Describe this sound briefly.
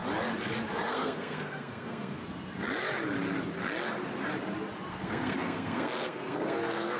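Metal Mulisha monster truck's supercharged engine revving in bursts during a freestyle run, its pitch repeatedly rising and falling, with short sharp cracks in between.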